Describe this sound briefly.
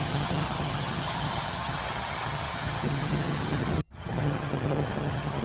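Small waves breaking and washing up on a sandy beach, with wind rumbling on the microphone.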